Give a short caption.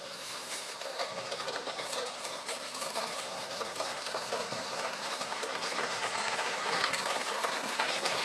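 A horse-drawn cannon and limber on iron-rimmed wooden wheels rolling over a gravel trail among walking horses.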